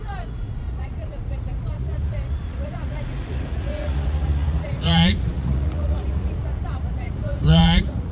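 Street traffic rumbling, swelling as a vehicle passes, with two short vehicle horn toots, one about four and a half seconds in and one at the end, and faint voices in the background.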